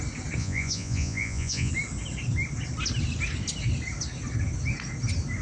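Small birds chirping in a quick, repeated series of short, upward-hooked chirps, about three a second, with a few higher, sharper calls mixed in, over a low rumble.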